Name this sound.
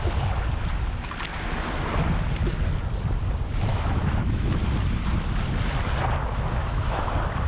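wind and waves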